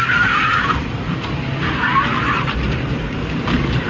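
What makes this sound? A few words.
kiddie train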